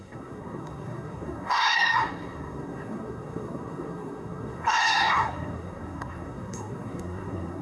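Red fox calling twice, each a short, harsh, high-pitched scream-like bark about half a second long, some three seconds apart.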